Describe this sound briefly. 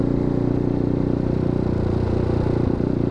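KTM RC 390's single-cylinder engine running through a full Akrapovic exhaust system while riding.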